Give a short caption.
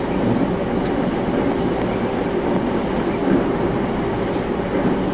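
Steady running noise of a Shinano Railway electric train, heard from inside the carriage as it travels at speed: wheels rumbling on the rails under a steady hum.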